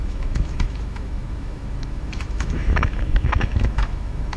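Scattered light clicks of a computer keyboard and mouse while lines of code are selected, copied and pasted. A few sharper clicks come in the middle.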